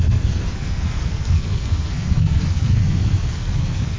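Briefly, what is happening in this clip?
Steady rain falling.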